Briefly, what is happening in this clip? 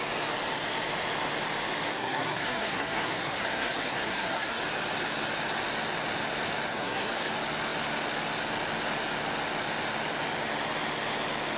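Small high-wing airplane's engine and propeller droning steadily, heard from inside the cabin.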